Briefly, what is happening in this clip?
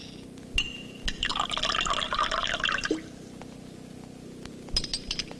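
A brass flip-top petrol lighter clinks open with a metallic ring.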